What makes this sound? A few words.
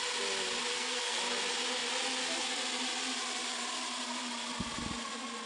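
electric aircraft propellers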